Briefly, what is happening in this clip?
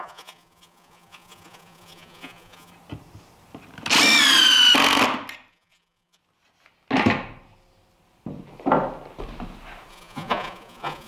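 A cordless drill-driver runs in two short spurts.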